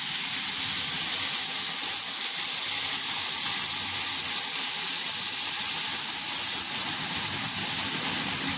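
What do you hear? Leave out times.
Chickpeas, kidney beans and chopped greens sizzling in oil in a pot while a spatula stirs them.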